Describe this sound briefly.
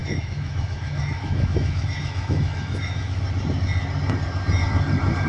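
A GE C44-EMi diesel-electric freight locomotive approaching, its engine drone growing steadily louder as it nears.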